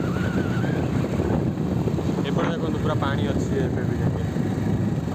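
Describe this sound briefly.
A small vehicle engine running steadily with a rough low rumble of wind on the microphone, as the recorder moves along.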